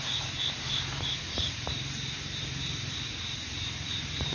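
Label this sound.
insects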